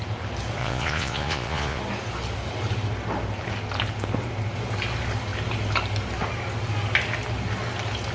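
A hand squishing and kneading loitta (Bombay duck) fish pieces in a wet flour-and-spice batter in a steel bowl: irregular short wet squelches, over a steady low hum.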